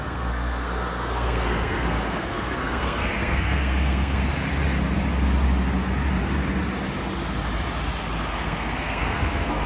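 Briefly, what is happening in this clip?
Steady low rumble of motor engine noise, with faint voices at times.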